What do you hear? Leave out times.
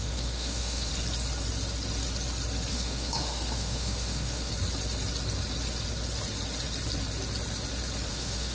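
Chicken deep-frying in a skillet of hot oil: a steady sizzle, with a few sharp clicks and knocks now and then.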